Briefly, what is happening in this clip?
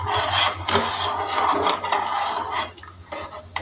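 Metal spoon stirring heating milk in a metal saucepan, scraping the bottom and sides in quick repeated strokes.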